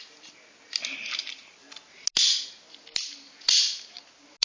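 Orange plastic Super Bang toy cap gun firing plastic ring caps: a quick double crack, then three more single bangs about half a second to a second apart, several leaving a short hiss.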